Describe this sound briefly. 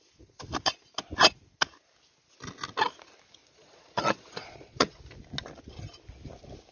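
Digging by hand in dry, stony earth.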